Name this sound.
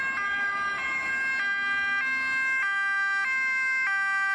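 siren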